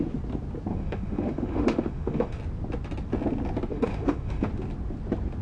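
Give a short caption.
Scattered small clicks, knocks and creaks from a homemade wooden mini excavator and its lever remote control as the levers are worked, with syringes pushing water through tubes to move the arm.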